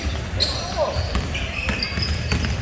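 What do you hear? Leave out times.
Basketball bouncing on a hardwood gym floor during play, scattered knocks, with players' and onlookers' voices echoing around the large gym.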